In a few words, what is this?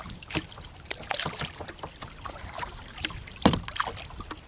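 water lapping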